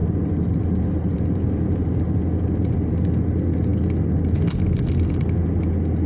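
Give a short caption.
Car cabin road noise at highway speed: a steady low drone of engine and tyres, with a few brief knocks from the road surface.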